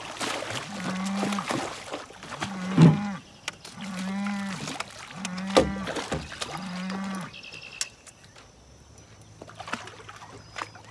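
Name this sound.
bullfrog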